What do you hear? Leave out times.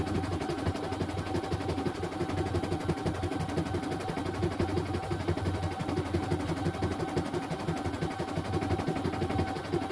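CNY E900 computerised embroidery machine stitching a design: a fast, even run of needle ticks over a steady motor whine, played back at double speed.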